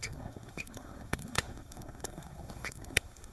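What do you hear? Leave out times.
Mouse squeaks.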